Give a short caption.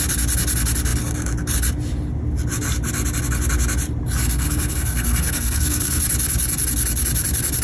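Sharpie fine-point permanent marker tip scratching over paper in quick back-and-forth coloring strokes, stopping briefly a few times.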